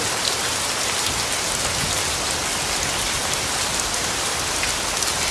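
Steady rain falling, an even patter with a few louder single drops.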